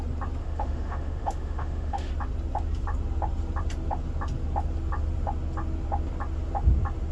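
Indicator flasher ticking steadily, about three clicks a second, over the low rumble of a Scania K360 coach engine running. A low thump about six and a half seconds in.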